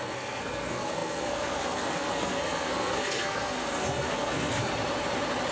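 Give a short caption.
One-step injection stretch blow moulding machine running.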